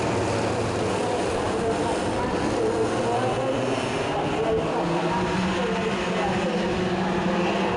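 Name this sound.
kart engine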